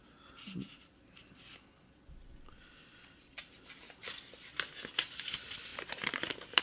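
Soft crackling and rustling of a small rolled paper scroll being handled and unrolled. The crinkling starts about two and a half seconds in and grows busier toward the end.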